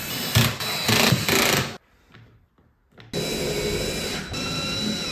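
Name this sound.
cordless drill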